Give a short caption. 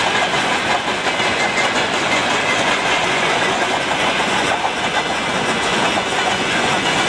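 Long freight train behind a 2ES6 Sinara electric locomotive rolling past, its wagons' wheels rumbling and clattering over the rail joints.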